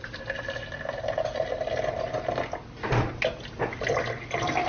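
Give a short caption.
Hot water poured from an electric kettle into tall glasses of instant coffee, in several pours whose tone rises as the glasses fill.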